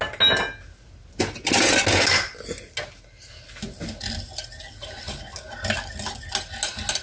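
A loud clatter about one and a half seconds in, then a wire whisk ticking rapidly against a glass bowl as it beats lemon custard cooking over a double boiler.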